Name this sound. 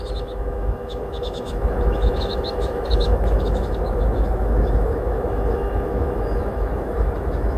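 bird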